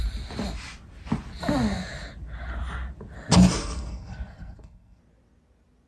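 A young child's breathy vocal noises and short gasps, then a loud, sharp burst of breath like a sneeze about three and a half seconds in.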